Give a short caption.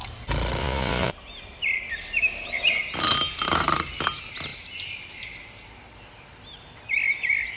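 Birds chirping in the background while coffee is made.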